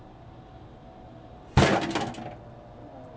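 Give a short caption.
Microwave oven running with a steady hum.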